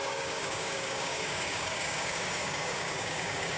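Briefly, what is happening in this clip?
Shay geared steam locomotives working a train.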